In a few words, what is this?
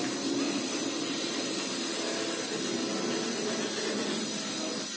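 motor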